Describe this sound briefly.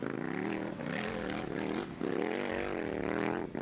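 KTM LC8 V-twin motorcycle engine in a 4x4 kart, revving up and down as the kart slides through dirt donuts.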